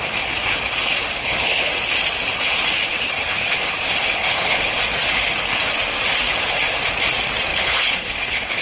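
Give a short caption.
Oase foaming jet nozzles (35-10E) running, their columns of aerated water splashing steadily as they fall back.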